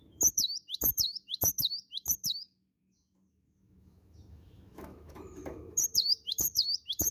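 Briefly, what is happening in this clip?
Caged cinereous tit (gelatik batu) singing loudly in repeated phrases of four to six quick, down-slurred whistled notes, with short pauses between the phrases.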